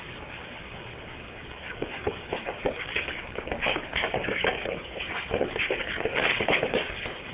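Toy poodle scuffling on carpet as it tosses and pounces on a plush toy: a run of quick, soft scuffs and taps that grows busier from about one and a half seconds in.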